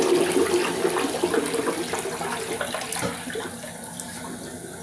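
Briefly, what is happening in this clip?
Toilet flushing.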